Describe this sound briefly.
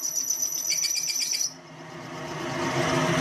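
Metal lathe running with a twist drill, held in a collet chuck in the tailstock, drilling through a nut blank turning in the four-jaw chuck.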